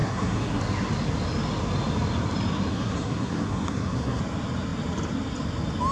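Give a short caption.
Steady outdoor traffic noise.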